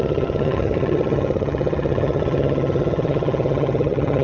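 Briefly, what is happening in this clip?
Motorboat engine running steadily with a rapid, even pulse.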